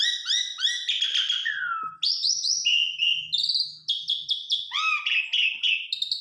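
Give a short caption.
Caged jalak suren (pied starling) singing: loud phrases of rapid chattering trills and clear whistles, some sliding down in pitch, separated by short pauses.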